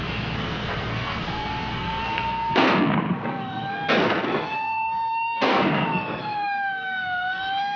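Three gunshots about a second and a half apart, each a sharp crack that trails off in a short echo, over a siren wailing in slow rises and falls from about one and a half seconds in.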